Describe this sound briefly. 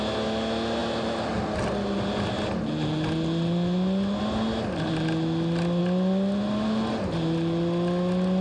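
Semi-truck diesel engine heard from inside the cab, pulling up through the gears: its pitch climbs and drops back at each of several upshifts.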